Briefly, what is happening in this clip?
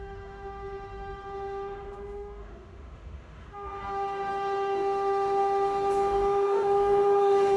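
Indian Railways express locomotive horn sounding two long blasts.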